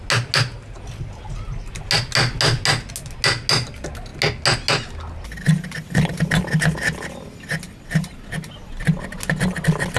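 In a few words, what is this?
chisel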